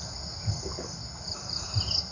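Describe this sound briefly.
Steady high chirring of crickets.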